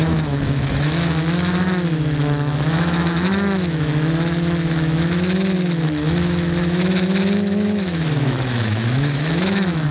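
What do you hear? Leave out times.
F330 quadcopter's brushless motors and propellers whining up close on the onboard camera.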